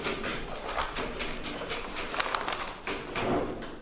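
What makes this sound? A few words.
clicking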